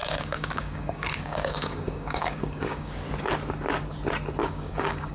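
Biting into and chewing a slice of firm, crisp R2 mango close to the microphone: a run of sharp, separate crunches, the loudest a little past the middle.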